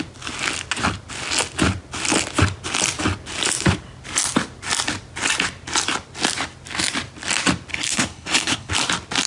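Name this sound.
slime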